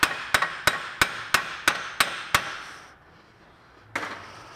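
A hammer repeatedly striking the rusted rear wheel hub of a Ford Expedition, about three sharp metallic blows a second, to knock the hub loose for bearing replacement. The blows stop about halfway through, and one more knock follows near the end.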